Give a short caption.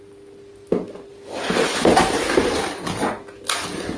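Plastic packaging wrap crinkling and rustling as parts are lifted out of a cardboard box, in two stretches.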